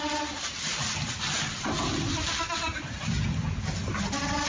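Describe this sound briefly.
Boer goat kids bleating.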